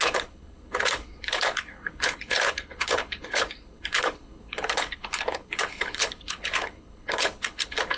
plastic toy dart gun hits
me moving parts of a dart gun around to make interesting sounds. recorded at my desk